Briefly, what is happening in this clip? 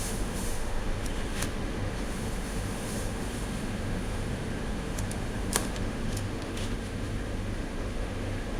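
Steady low machine hum of the store, with the plastic wrap and lid of a packaged stew bowl rustling and clicking as it is opened.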